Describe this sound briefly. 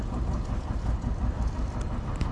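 Loaded touring bicycle rolling over a rutted, muddy dirt road.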